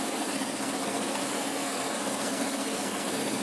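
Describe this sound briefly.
Engine-driven sawmill with a 60-inch circular blade running steadily while a wooden plank is fed through it, ripping it into thin one-inch boards.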